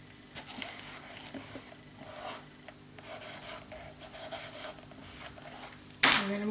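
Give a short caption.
Palette knife scraping and dabbing acrylic paint onto a paper journal page.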